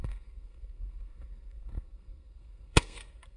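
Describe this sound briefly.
H&K MR223 semi-automatic .223 rifle firing in quick strings.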